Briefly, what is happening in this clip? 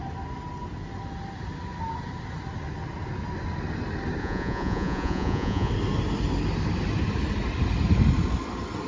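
Road traffic at a junction.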